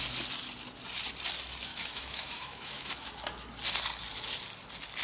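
Thin plastic bag crinkling and rustling as it is handled and pushed aside, in short irregular rustles.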